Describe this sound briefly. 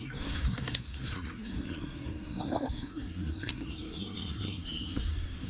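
Small birds chirping and singing over and over.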